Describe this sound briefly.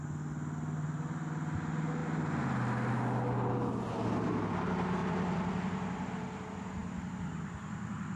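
Road vehicles passing one after another, each swelling up and fading away.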